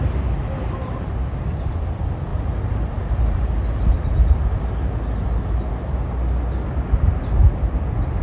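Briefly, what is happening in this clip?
Birds singing in rapid, repeated chirping trills over a steady outdoor rush with a low rumble.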